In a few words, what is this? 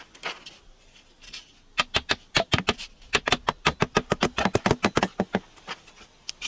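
bamboo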